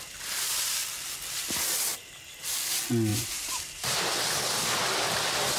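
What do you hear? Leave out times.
A man's brief murmured syllables ("más", "mm") over a steady soft hiss.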